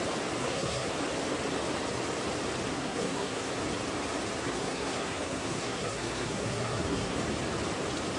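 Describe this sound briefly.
Steady heavy rain falling on clay tile roofs and foliage.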